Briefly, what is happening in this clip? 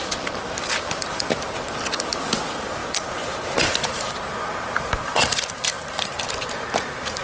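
Firewood being split into kindling: several sharp chopping strikes of a blade into wood.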